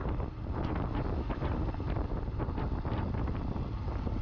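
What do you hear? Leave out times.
Royal Enfield motorcycle running at road speed, its engine heard under heavy wind buffeting on the rider's camera microphone.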